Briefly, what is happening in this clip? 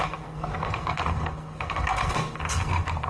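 Die-cast toy Volkswagen bus rolled back and forth by hand over a textured mat.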